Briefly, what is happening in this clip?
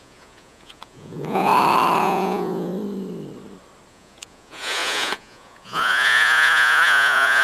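White fold-eared cat yowling and growling in an angry threat display.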